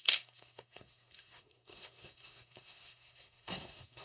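White textured plastic packaging sleeve rustling and crinkling as it is handled and drawn off a pixel-art LED display. The sharpest crinkle comes just after the start, with smaller rustles and another loud burst near the end.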